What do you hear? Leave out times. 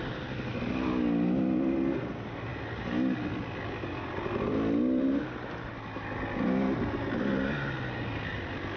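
Off-road motorcycle engine ridden hard in a sprint enduro race. It revs up over and over as the throttle is opened and shut through the terrain.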